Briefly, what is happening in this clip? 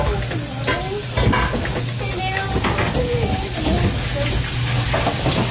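Irregular sharp clicks and clatter.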